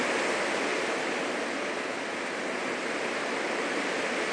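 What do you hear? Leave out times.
Strong blizzard wind blowing steadily, a continuous rushing that swells and eases slightly in gusts.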